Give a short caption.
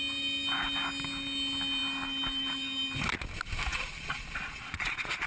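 A cockpit warning alarm sounds as a steady tone over cabin noise in a Cessna Grand Caravan gliding without engine power, heard muffled through a waterproof camera housing.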